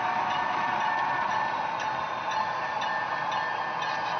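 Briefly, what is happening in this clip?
Model railroad freight train rolling along the track: a steady whirr of the cars' wheels and the locomotive's motor on the rails, with faint small clicks.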